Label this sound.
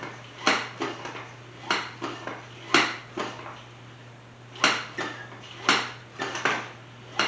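foot pump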